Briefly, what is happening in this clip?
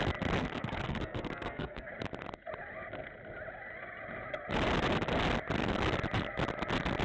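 Remote-control 4x4 truck's motor and gears whining loudly as it drives, picked up by a camera mounted on the truck itself, with constant rattling and knocks as it jolts over boards and bumpy ground.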